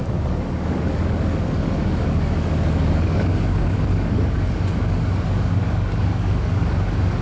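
Motorboat engine running steadily under way, a low continuous drone, with the rush of wind and churning wake water over it.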